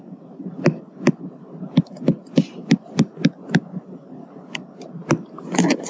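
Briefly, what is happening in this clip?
Stylus tapping and clicking against a tablet surface during handwriting: a string of irregular sharp ticks over a faint background hiss.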